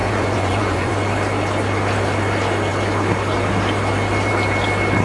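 Steady rushing, bubbling water noise from aquarium tanks, as from aeration and water movement, over a constant low hum.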